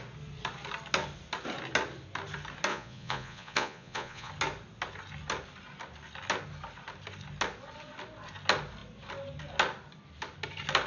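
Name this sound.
stirring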